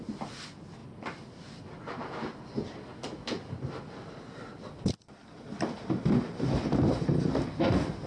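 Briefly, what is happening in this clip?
Soft rustling and shuffling of a person moving about on a carpeted floor, with a few light knocks.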